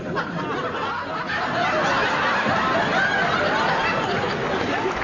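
Audience laughing, swelling louder about one and a half seconds in.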